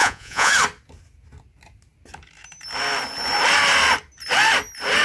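Cordless screwdriver driving furniture bolts in short trigger pulses, the motor revving up and down each time. There are two quick bursts at the start, a longer run of about a second and a half in the middle, and two more short bursts near the end.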